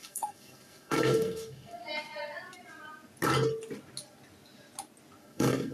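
Wet water chestnuts dropped by hand into an aluminium pot: two sharp knocks with a short ring, about a second and a half and nearly three and a half seconds in, and a few light clicks between.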